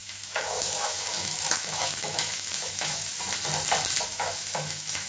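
Diced onion sizzling in a hot frying pan, stirred with a spatula that scrapes and knocks against the pan in quick, irregular strokes.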